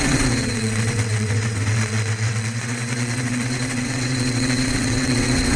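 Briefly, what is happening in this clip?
Tricopter's electric motors and propellers buzzing in flight, heard close from the onboard camera. The pitch shifts up and down several times as the throttle changes.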